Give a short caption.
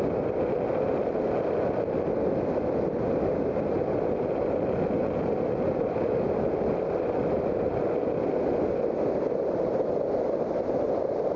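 Onboard sound of a Raptor 1600 FPV model plane in flight: its electric motor and propeller running steadily, blended with wind rushing over the camera, a constant even noise with no change.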